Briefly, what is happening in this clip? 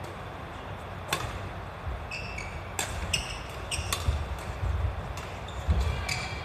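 Badminton rally.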